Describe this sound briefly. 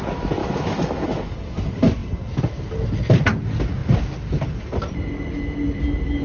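Passenger train coaches rolling slowly into a station, wheels clacking over rail joints and points with a rumbling undertone.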